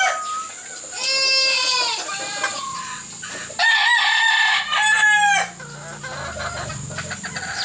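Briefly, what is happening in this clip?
Gamefowl roosters crowing.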